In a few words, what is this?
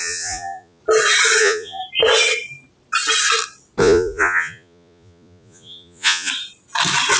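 plastic wrap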